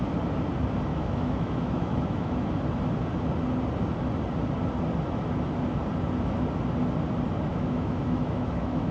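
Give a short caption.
Steady cabin noise of an Embraer ERJ-145 regional jet in flight after takeoff: the rush of air and the hum of its two rear-mounted Rolls-Royce AE 3007 turbofans, with a steady low drone.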